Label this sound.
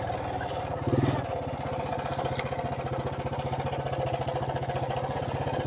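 ATV engine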